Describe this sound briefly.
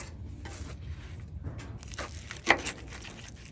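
Knife cutting through a steak topped with crispy hash browns and a fried egg on a cutting board: a run of crunching, scraping strokes.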